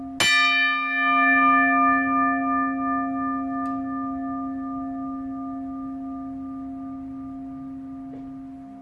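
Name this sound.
bell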